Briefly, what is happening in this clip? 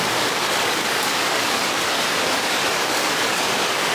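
Steady rain falling on forest foliage: an even, continuous hiss of drops with no let-up.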